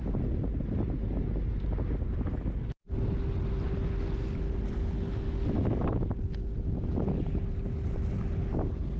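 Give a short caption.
Wind buffeting the microphone.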